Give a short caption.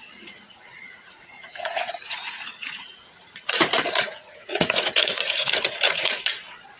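Hardened cement flowerpot being handled on a stone surface.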